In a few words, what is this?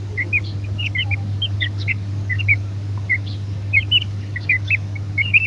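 chick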